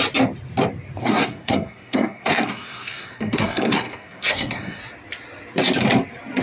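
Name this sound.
spoon and pan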